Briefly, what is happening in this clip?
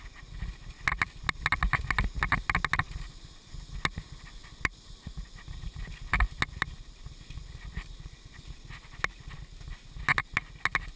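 Mountain bike ridden over a dirt forest singletrack: a steady low rumble of tyres and wind on the microphone, broken by irregular clusters of sharp rattles and knocks as the bike goes over roots and bumps.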